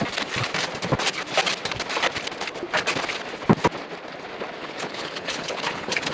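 Aluminium foil tape crackling and crinkling as it is handled and pulled apart from its backing, a dense run of small crackles with a few sharper clicks.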